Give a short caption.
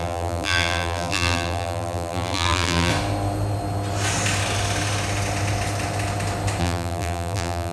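Steady electrical hum of an electric cooktop heating a pot of water.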